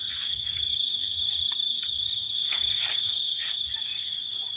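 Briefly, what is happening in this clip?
Steady high-pitched insect chirring in unbroken layered tones, with a few faint knocks and clicks.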